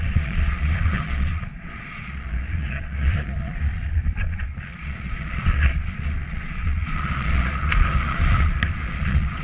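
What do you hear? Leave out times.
Skis hissing through deep powder snow, with wind buffeting the microphone in a low rumble.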